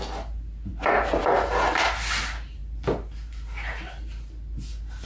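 Cardboard packaging scraping and rubbing as the watch's inner tray is slid out of its box and opened, in a few loud bursts about a second in, then a short tap about three seconds in.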